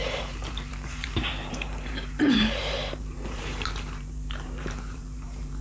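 Close-up chewing and biting of steamed pork momos, soft and wet, with one short voiced 'mm' about two seconds in and a small click near the middle.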